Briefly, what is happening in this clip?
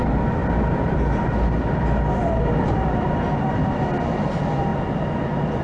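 Train running, heard from inside the carriage: a steady rumble of wheels on track with scattered clicks over the rail joints.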